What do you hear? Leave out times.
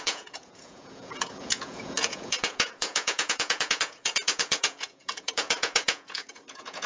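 A rusty steel bracket is worked in a bench vise with locking pliers, giving metal scraping and clanking.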